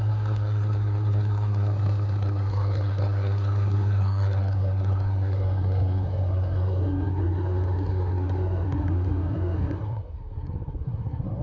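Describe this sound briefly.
Yamaha Raptor 90 quad's small four-stroke engine running hard at steady throttle while riding, its pitch sagging a little.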